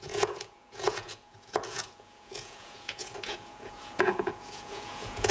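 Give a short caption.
Knife slicing a red bell pepper on a cutting board.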